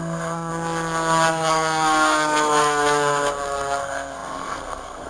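Propeller aerobatic airplane flying a low pass under power: its engine drone grows louder, peaks about one to two and a half seconds in, and drops in pitch as it goes by.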